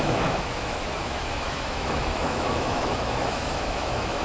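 High-pressure water spray from a self-serve car wash wand hissing steadily against a motorcycle, with a low steady hum underneath.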